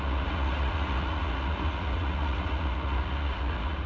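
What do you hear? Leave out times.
Riding a motorcycle at a steady pace: the engine runs evenly under a loud, steady rush of wind and road noise on the bike-mounted microphone, with a deep rumble beneath.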